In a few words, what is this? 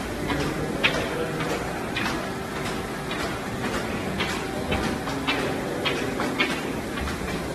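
footsteps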